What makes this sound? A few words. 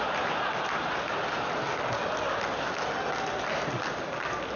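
audience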